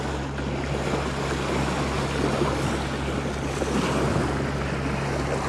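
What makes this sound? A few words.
waves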